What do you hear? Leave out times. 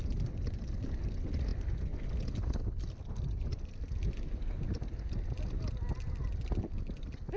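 Mountain bike descending a rough dirt and rocky downhill trail: wind buffeting the helmet-camera microphone, with tyres on dirt and the bike rattling and clattering over bumps and rocks.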